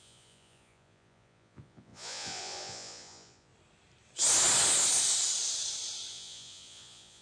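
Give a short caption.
A man breathing hard close to a microphone as part of a qigong breathing exercise.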